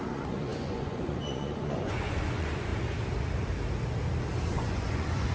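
Road traffic: a steady low rumble of vehicle engines and tyres, growing fuller from about two seconds in.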